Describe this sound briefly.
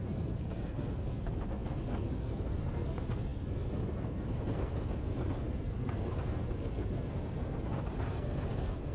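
Wind buffeting the microphone over the steady running noise of a moving passenger train, with faint clicks from the wheels on the track.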